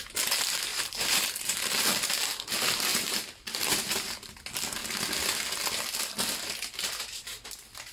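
Clear plastic packaging crinkling as a bag full of small zip bags of diamond painting drills is handled and turned over, the packets rustling against each other in uneven bursts with brief pauses about three and a half and four and a half seconds in.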